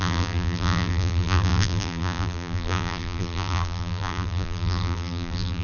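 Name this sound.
horse hooves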